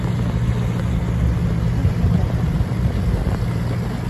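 Narrowboat's diesel engine running steadily as the boat passes under way, a low, even hum.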